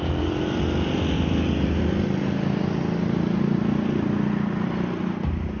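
Engine of road-construction machinery or traffic running, a steady hum that grows a little stronger in the middle and eases near the end.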